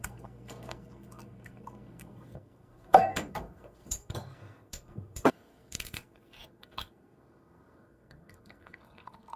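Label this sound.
bottle opening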